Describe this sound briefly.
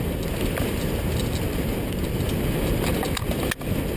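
Wind rushing over a helmet-mounted action camera's microphone as a mountain bike rolls fast over a bumpy dirt and grass track, with a steady low rumble and a few sharp clicks and knocks as the bike jolts over bumps.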